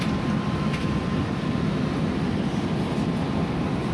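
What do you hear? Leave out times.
Steady low hum and rumble inside a passenger train carriage that is standing still.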